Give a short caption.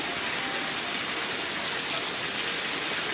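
Water splashing steadily onto the surface of a koi pond, a continuous even rush.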